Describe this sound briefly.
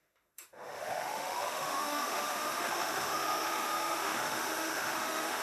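Electric mixer kneading yeast bread dough until smooth and elastic. After a few light knocks.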